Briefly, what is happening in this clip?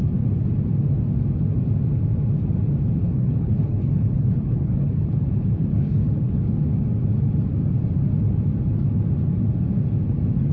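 Steady, loud cabin drone of an Airbus A350 in the climb after takeoff: the Rolls-Royce Trent XWB engines and the rushing air heard from inside the cabin, a deep even rumble with no change in pitch.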